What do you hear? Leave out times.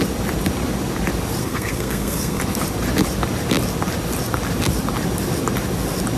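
Domestic tabby cat grooming itself close up, its tongue licking its paw and fur: faint, irregular wet clicks and smacks, a few of them louder.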